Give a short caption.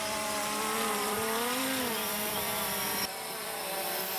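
DJI Phantom 3 quadcopter's propellers buzzing in flight, the pitch wavering up and down as the motors speed up and slow down to hold and move the drone. The motors are running normally despite earlier hail and water damage.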